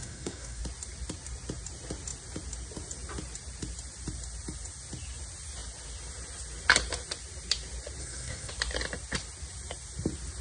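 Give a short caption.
Fine glitter shaken out of a small jar into a small cup: a faint, quick patter of tiny ticks.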